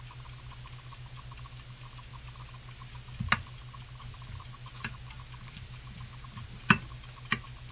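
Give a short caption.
A utensil clinking against a glass mixing bowl as chopped vegetables are tossed: four sharp clinks.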